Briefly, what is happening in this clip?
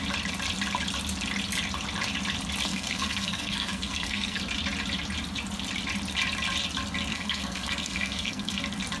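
Pieces of karaage (coated chicken thigh) deep-frying in oil in a cast iron skillet: a steady sizzle with fine crackling.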